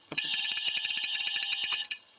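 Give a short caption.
The voice coil actuator of an opened Seagate hard drive, driven by an amplifier as a makeshift speaker, gives a harsh, high-pitched buzz with a fast rattle.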